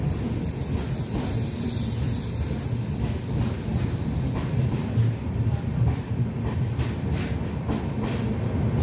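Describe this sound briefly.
Shatabdi Express passenger coaches rolling past along the platform.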